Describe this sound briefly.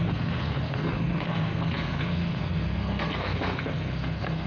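Steady high-pitched drone of insects, with scattered clicks and rustles as a harvester works a long-poled oil palm sickle (egrek) up in the palm crown.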